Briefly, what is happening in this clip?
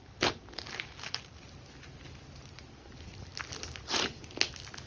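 Hands squeezing and kneading a large mass of slime, giving irregular sticky crackles and pops.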